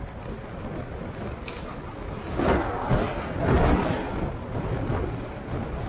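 Steady wind and road noise on a camera riding on a moving velomobile. Louder swells come about two and a half to three and a half seconds in and again near the end as motor traffic passes close by.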